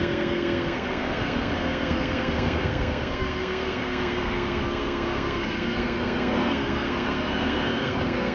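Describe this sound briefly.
Husqvarna Norden 901 Expedition's parallel-twin engine with the catalytic converter removed and the stock muffler kept, heard while riding. The engine note rises and falls as the throttle opens and closes, over steady wind and tyre noise on gravel.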